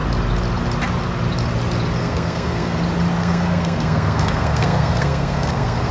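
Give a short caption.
Steady low hum of an idling motor vehicle, with faint scattered knocks from a bicycle rolling down concrete steps.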